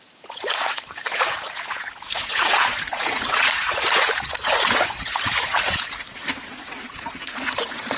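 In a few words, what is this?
water splashing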